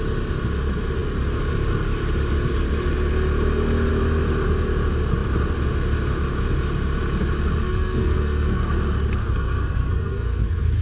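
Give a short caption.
Stels Guepard 850 ATV engine running steadily while riding off-road.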